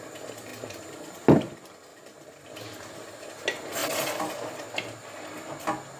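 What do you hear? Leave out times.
A spoon stirring sauce in a large stainless steel stockpot, clinking against the metal several times.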